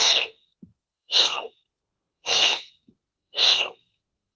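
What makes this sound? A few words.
exhalation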